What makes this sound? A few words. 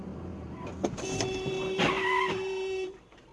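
car horn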